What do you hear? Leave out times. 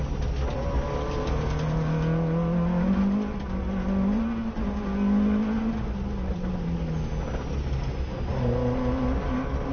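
Peugeot 205 GTi6 rally car's four-cylinder engine heard from inside the cabin, driven hard: the pitch climbs through each gear and drops at each change or lift, over and over.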